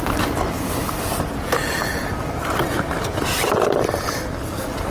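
A boat motor running steadily at the ramp, with a brief louder sound about four seconds in.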